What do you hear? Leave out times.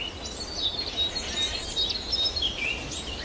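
Songbirds singing.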